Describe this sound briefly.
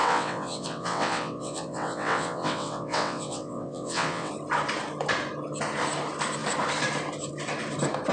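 A small kitchen knife carving a raw carrot by hand: faint, irregular scrapes and clicks of the blade cutting into the carrot.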